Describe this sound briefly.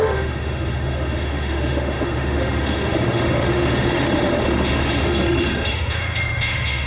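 An Amtrak train's horn, on an EMD F59PHI locomotive, sounds the grade-crossing signal of two long blasts, a short one and a long one, over the steady ringing of the crossing's WCH mechanical bells.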